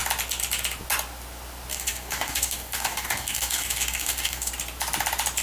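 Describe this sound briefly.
Computer keyboard typing in quick runs of keystrokes with short pauses between them, over a low steady hum.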